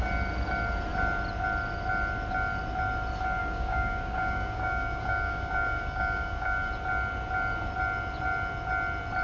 Xuejin Rd., Wujie Township - At railroad crossing
At railroad crossing, Close to the track, Traffic Sound, Trains traveling through
Zoom H6 MS+ Rode NT4
Yilan County, Taiwan, 25 July 2014, 18:06